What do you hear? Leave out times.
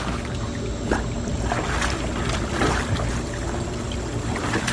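Pool water lapping and splashing around a swimming golden retriever.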